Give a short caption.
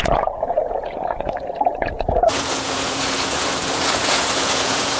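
Muffled underwater rushing of water with a few knocks, around a shark released from a submerged lifting cradle.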